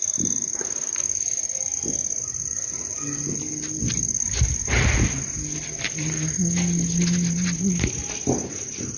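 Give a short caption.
Crickets chirring in a steady, high-pitched chorus at night.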